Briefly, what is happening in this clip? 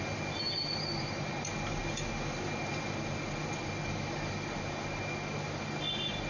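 Handheld hot air rework gun blowing steadily on a Redmi 7A phone logic board to heat the network IC: an even rush of air with a thin, steady high whine. A few faint short chirps and a couple of light ticks sound over it.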